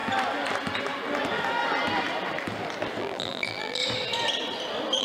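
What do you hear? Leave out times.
A basketball being dribbled on a hardwood gym floor during play, with sneakers squeaking in short bursts and the voices of players and spectators echoing in the hall.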